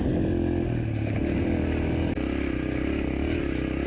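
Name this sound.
dirt bike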